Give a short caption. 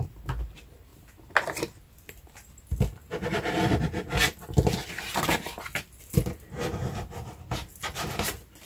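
Paper handling: irregular rustles, light taps and rubbing as folded paper is pressed down and worked with a small card.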